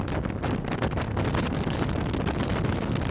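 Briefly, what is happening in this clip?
Wind buffeting the microphone of a fast-moving open jet boat, over the steady noise of the boat's engine and the rushing river water.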